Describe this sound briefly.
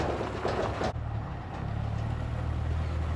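Semi-truck air horns blown in quick toots.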